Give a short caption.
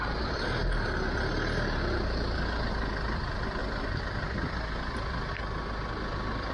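Car moving slowly on a wet road, heard from a camera mounted on its side.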